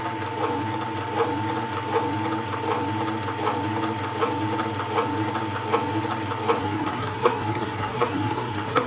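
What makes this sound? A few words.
juicer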